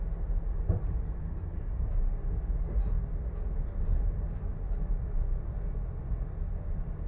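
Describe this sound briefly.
Solaris Tramino S105p tram running along the track at about 40 km/h, a steady low rumble heard from inside the driver's cab.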